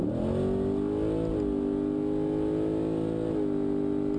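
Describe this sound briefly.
Z06 Corvette's V8, heard from inside the car.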